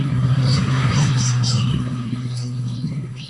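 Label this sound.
vehicle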